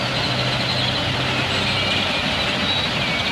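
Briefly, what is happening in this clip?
Water pouring over a low concrete dam on San Felipe Creek, a steady loud rush.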